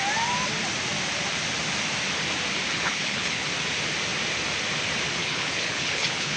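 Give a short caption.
Steady, even rush of falling water from a waterfall nearby.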